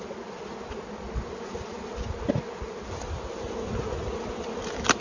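Honeybees buzzing steadily around an opened hive. Near the end come a few sharp clicks as the wooden hive boxes are handled.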